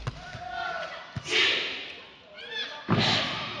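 A volleyball thudding sharply on the hard court floor a couple of times as it is bounced before a serve, with arena noise behind it.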